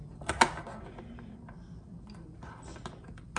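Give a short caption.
Light clicks and taps of small plastic toy figurines being handled and set down on a tabletop: a few scattered clicks.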